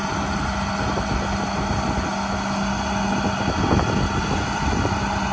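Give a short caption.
Truck diesel engine running steadily, a constant drone with a low hum, driving the Elliott sign crane's hydraulics as the boom raises the basket.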